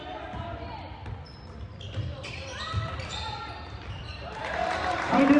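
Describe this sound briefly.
Gym game sound.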